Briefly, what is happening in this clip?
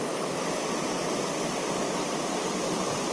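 Steady rush of flowing river water around a wading angler.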